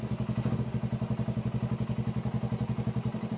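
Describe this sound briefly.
A few clicks and knocks.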